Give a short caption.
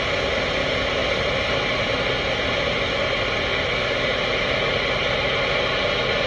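Steady road and engine noise heard inside a vehicle's cabin, an even hiss with no distinct events.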